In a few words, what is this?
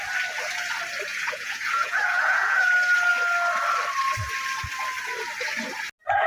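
rooster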